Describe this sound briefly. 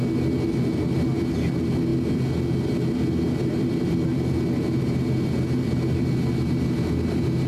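ATR 42-600's Pratt & Whitney PW127 turboprop engines running at taxi power, heard inside the cabin: a steady propeller drone with a thin, high turbine whine above it.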